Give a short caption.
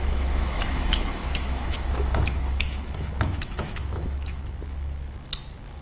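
Close-miked eating sounds: chewing with irregular, sharp wet mouth clicks and smacks as a meal of rice is eaten by hand.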